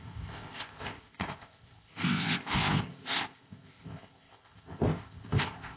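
Kitchen cupboard contents being handled and moved: scattered knocks and clicks, a stretch of rustling scraping about two seconds in, and two sharp knocks near the end.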